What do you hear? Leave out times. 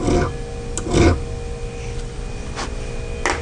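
Rockwell-rated hardness test files scratched against the steel needle bar of a Juki HZL-27Z sewing machine: scattered light scrapes and clicks of the tool tips on metal as each file is tried. A faint steady hum runs underneath.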